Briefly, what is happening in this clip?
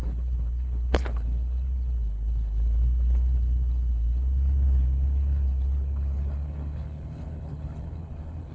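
Jeep Wrangler with a manual gearbox driving slowly over rough dirt, heard from inside the cab.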